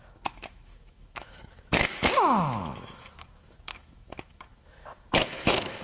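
Impact wrench hammering on a bolt in two bursts, a short one about two seconds in and a longer rattling one near the end, its motor winding down with a falling whine after each trigger release.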